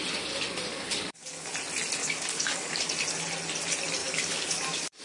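Batter-coated mushrooms deep-frying in hot oil in a kadai: a steady sizzle with fine crackles as the water in the mushrooms boils off, the sign that they are not yet fully cooked. The sound cuts out briefly twice.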